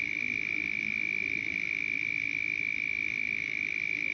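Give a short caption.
A dense night chorus of frogs calling: a steady, unbroken high trill over lower, busier croaking.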